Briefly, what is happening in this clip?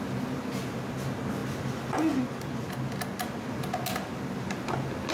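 Steel beaters of an electric hand mixer, not yet switched on, clinking and knocking against a glass mixing bowl as the mixer is handled: scattered sharp clicks.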